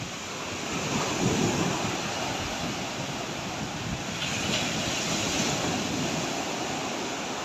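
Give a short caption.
Surf breaking and washing up a sandy beach in rough, wind-driven sea, with wind blowing across the microphone.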